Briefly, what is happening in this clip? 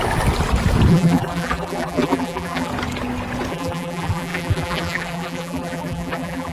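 Wind buffeting the microphone and water rushing along the hulls of a sailing trimaran kayak under way.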